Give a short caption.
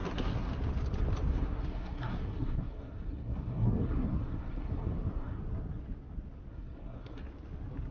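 Chairlift machinery running with a steady low hum as the chair is boarded and carried out of the terminal.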